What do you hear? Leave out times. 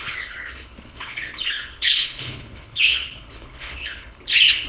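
A flock of budgerigars chattering and chirping continuously, with the flutter of wings as birds fly about.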